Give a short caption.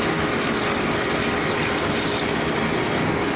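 CNC drilling machine running, its drill cutting into a metal workpiece clamped in a four-jaw chuck: a steady mechanical noise with a few sharp ticks scattered through it.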